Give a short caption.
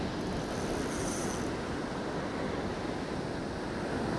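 Ocean surf breaking and washing up the beach in a continuous, swelling rush, with wind buffeting the microphone.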